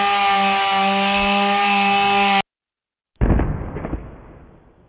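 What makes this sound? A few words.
power tool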